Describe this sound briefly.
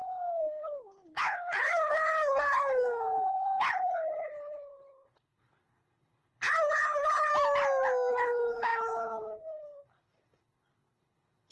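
Pet dog howling: three long howls, each sliding down in pitch, with short breaks between them.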